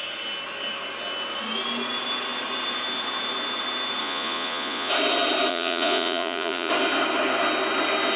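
Mondial stand mixer's motor running with its balloon whisk beating cream, a steady whine. The speed is stepped up about one and a half seconds in and again about four and a half seconds in, when it gets louder, as the cream is whipped to a very firm chantilly.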